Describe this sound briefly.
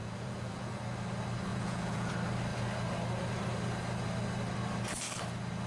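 Steady electrical hum of a Mac Tools MW150K MIG welder switched on and standing ready.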